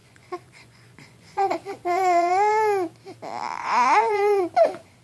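Eight-week-old baby cooing: two long, drawn-out vowel sounds about one and a half and three and a half seconds in, the second rising and falling in pitch.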